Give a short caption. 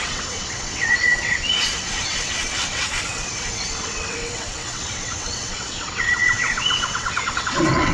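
Birds chirping and calling in short trills over a steady outdoor background.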